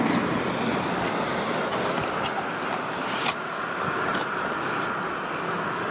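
Steady road traffic noise, with a JR Kyushu KiHa 47 diesel railcar approaching in the distance.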